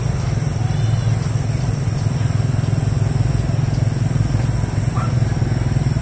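Steady low hum with a thin, steady high-pitched whine above it, and a faint short chirp about half a second in and another around four and a half seconds in.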